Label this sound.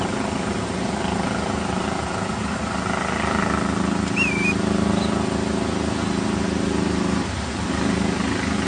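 engine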